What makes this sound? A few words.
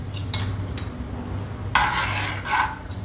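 spatula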